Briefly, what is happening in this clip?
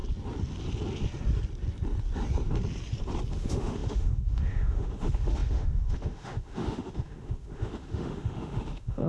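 Wind buffeting the microphone of a handlebar-mounted action camera on a mountain bike riding a dirt singletrack, with frequent clicks and rattles from the bike over the trail.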